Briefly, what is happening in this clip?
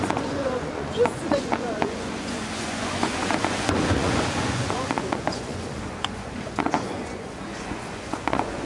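Aerial firework shells bursting in the sky, a string of sharp bangs at irregular intervals, some single and some in quick pairs.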